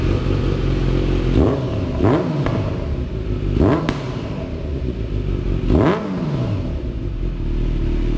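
Kawasaki Z900's inline-four engine running through an Exan full-system exhaust, idling and blipped four times by hand, each rev rising quickly and dropping back to idle, about every two seconds.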